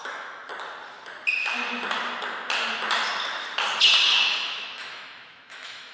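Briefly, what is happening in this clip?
Table tennis rallies: the plastic ball clicking sharply off the table and the players' rubber-faced bats in quick alternation. The clicks come in several runs of play, each broken off by a short pause between points.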